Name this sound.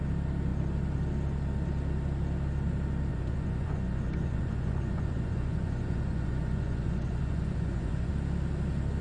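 engine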